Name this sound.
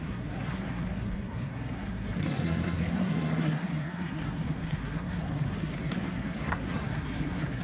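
car engine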